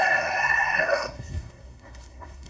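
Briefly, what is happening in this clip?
Rooster finishing a long drawn-out crow.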